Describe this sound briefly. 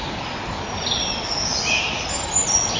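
Small songbirds calling in woodland: short, high chirps and thin twittering calls in scattered clusters, over a steady faint background hiss.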